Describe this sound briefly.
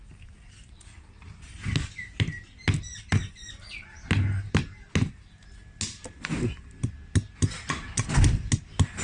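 A knife blade chopping at a thin wooden stick laid on concrete paving, giving sharp chops.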